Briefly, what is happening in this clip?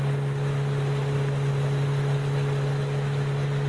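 Yamaha WaveRunner personal watercraft engine running at a steady cruising speed: a constant, unchanging drone, over the hiss of water rushing past the hull.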